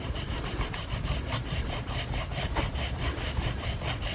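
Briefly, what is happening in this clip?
A small hand file rasping quickly back and forth on the metal lugs of a model locomotive chassis, filing them flat.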